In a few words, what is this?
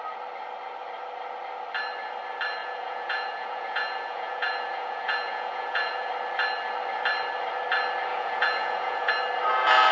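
model train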